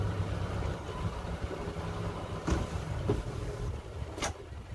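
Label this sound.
shallow-water anchor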